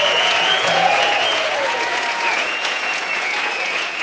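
Audience applauding, with cheers and whistles gliding over the clapping; the applause slowly dies down.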